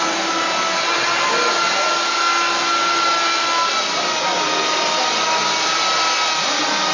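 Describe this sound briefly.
Electric woodworking power tool running steadily with a constant whine as it lightly dresses the edge of a plywood boat part to true it.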